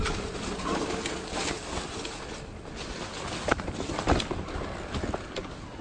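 Electric mountain bike riding over a rough dirt singletrack: continuous rattle and clatter of the bike over the ground, with two sharper knocks a little past the middle.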